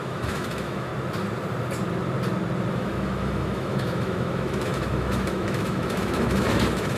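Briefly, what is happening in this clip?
Inside a moving city bus: the engine and road noise run steadily, with a few knocks and rattles.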